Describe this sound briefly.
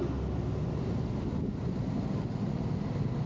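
Motorcycle running steadily on the move, with road and wind noise.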